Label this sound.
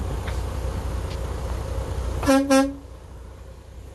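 truck horn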